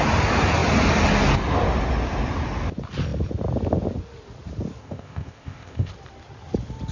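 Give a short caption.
City street traffic noise, a steady rush of passing cars.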